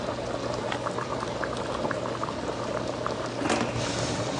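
A pot of thick arroz caldo (chicken and sticky-rice porridge) boiling, its bubbles popping with many small soft blips. There is a brief knock about two-thirds of the way through.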